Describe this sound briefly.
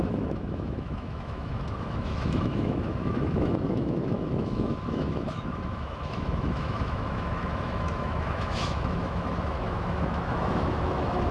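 Canadian Pacific diesel locomotive running with a steady low rumble as it is turned on a yard turntable.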